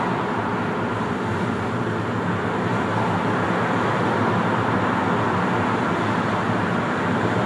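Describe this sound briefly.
Steady road noise of a car driving on a motorway, heard from inside the car.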